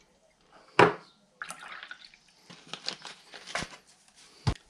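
A sharp knock on the worktop about a second in, then mineral water poured from a bottle into a glass, with a few lighter knocks of glass and bottle being set down near the end.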